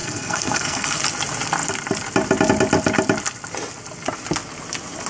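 Eggs frying in butter in a nonstick pan: a steady sizzle with fine crackling. About two seconds in, a second of rapid, buzzy rasping stands out as the loudest part.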